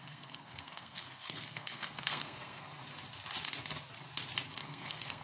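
Gas stove burner flame under oil-coated potatoes on metal skewers: a steady rush with irregular crackles and pops.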